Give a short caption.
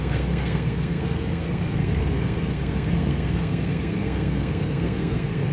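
Steady low mechanical hum, like ventilation.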